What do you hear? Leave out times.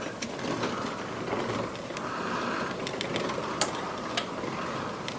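Old adhesive being picked and scraped off the edge of a tablet's LCD screen assembly: soft scratching with scattered sharp clicks.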